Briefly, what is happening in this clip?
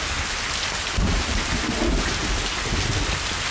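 Steady rain falling, with occasional low rumbles and thuds.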